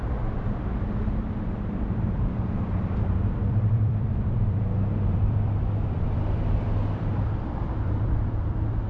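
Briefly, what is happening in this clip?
A car driving on a busy freeway, heard from inside the cabin: a steady engine hum and tyre and road noise.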